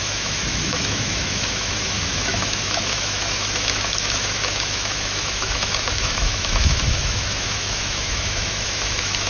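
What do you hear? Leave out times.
Steady heavy rain hissing down, with scattered drop ticks, over a steady low hum. A few brief low rumbles come through.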